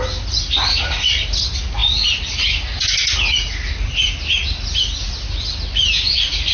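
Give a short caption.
Eurasian tree sparrows chirping.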